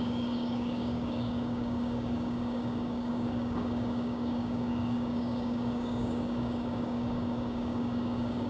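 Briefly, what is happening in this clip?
Steady mechanical drone with a constant low hum underneath, and a few faint, short bird chirps that fall in pitch now and then.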